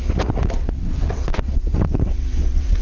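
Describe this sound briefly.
Handling noise on the camera's microphone as the camera is moved: a loud low rumble with a run of irregular knocks and rubs, over a faint steady electrical hum.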